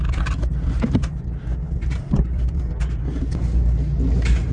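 Hand tools and wires being handled on a tractor cab's wiring harness. Small sharp clicks ring out: a quick double click about a second in and another a little after two seconds, over a steady low hum.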